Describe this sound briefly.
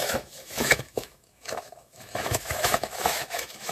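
Paper stickers and packaging being handled, with irregular rustling and crinkling.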